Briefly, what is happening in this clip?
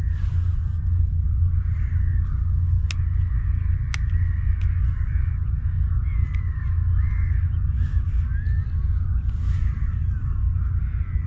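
Many short bird calls overlapping continuously, like a flock calling, over a steady low rumble.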